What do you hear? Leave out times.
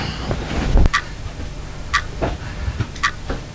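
A clock ticking steadily in an even rhythm.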